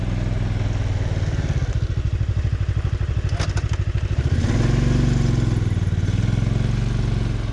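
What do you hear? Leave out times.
Snowmobile engine idling steadily.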